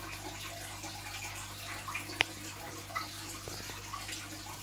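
Aquarium water trickling and splashing steadily over a constant low hum, with one sharp click about two and a half seconds in.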